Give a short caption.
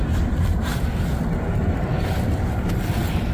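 Steady low outdoor rumble, like wind on the microphone and distant traffic.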